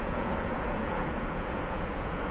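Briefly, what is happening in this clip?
Airbus A350-900 jet airliner on short final approach, its Rolls-Royce Trent XWB engines giving a steady, unchanging jet noise.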